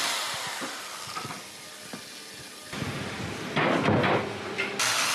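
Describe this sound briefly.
Corded electric chainsaw running and cutting into a large wooden log in two long steady passes, with a couple of loud knocks between them.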